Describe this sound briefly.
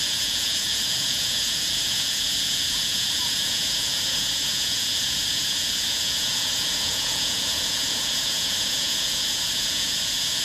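Steady, even high-pitched insect chorus over a low, constant rumble of small waves on the beach.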